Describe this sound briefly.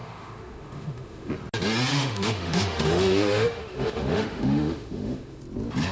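Two-stroke dirt bike engines revving hard, the pitch rising and falling again and again as the throttle is blipped and opened while the bikes climb a rock ledge.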